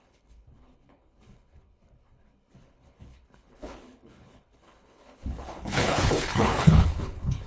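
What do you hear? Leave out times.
A bucketful of household rubbish dumped onto a person lying on a bed: quiet shuffling and rustling first.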